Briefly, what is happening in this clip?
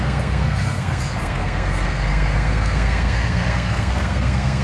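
Outdoor ambience: a steady low rumble of wind on the microphone and distant road traffic, with a few faint crow caws.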